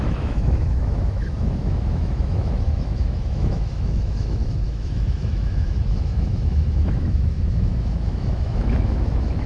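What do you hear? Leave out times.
Car driving along a rough, patched asphalt road: steady low road and tyre noise from the moving vehicle, with wind buffeting the camera's microphone.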